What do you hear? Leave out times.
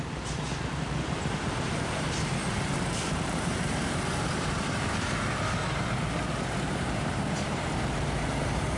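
Diesel engine of a Mercedes-Benz Actros tractor-trailer running as the truck turns and pulls past, a steady deep drone over road traffic noise.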